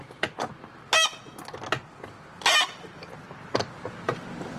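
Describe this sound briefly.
Pipe wrench working the stuck, damaged transom clamp screw of a Johnson 25 hp outboard: irregular metal clicks and knocks as the wrench bites and slips, with several short squeaks from the screw as it turns.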